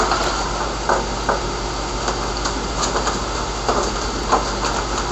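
Scattered light clicks and knocks from hands handling a flat-screen monitor and its cables, about eight in all, over a steady background hiss.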